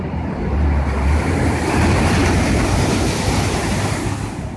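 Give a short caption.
Heavy ocean surf breaking on a rock seawall.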